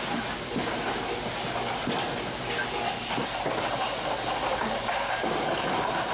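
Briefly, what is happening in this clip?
Automatic bottle unscrambler with integrated print-and-apply labeler running: steady machine noise with light ticking and clatter of plastic bottles and a hiss of air.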